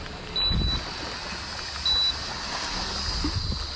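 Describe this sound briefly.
Wind on the microphone and small waves lapping against a skiff's hull, steady throughout.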